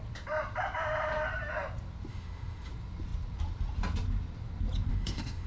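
A rooster crows once, about half a second in, holding the call for over a second. Light clinks of chopsticks against a bowl follow.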